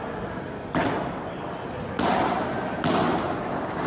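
Padel rally: three sharp hits of the ball on rackets and court, about a second apart, each with a short echo.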